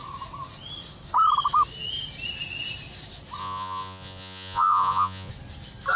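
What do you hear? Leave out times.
Zebra dove calling.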